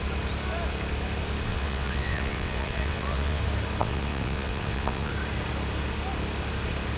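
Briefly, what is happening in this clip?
Open-field ambience.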